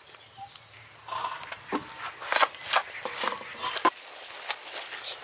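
A soft, mashed fish-and-potato mixture being mixed by hand in a bowl: irregular wet squishes and small clicks, starting about a second in.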